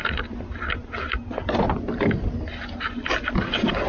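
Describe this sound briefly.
Footsteps and a person opening a car's driver door and climbing into the seat: a few scattered knocks and rustles over a steady low rumble.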